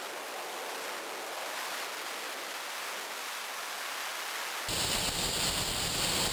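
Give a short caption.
Freefall wind rushing over a skydiver's helmet-camera microphone.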